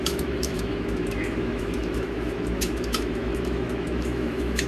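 A few light, sharp clicks, coming in pairs, as the follower of an S&W M&P Shield 9mm magazine is pushed down against its spring with a pen tip to check the reassembled magazine. A steady low hum runs underneath.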